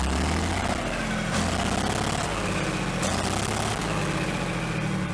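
A Jelcz truck's diesel engine without a turbocharger, running and heard close to its exhaust pipe. Its note rises and falls a few times.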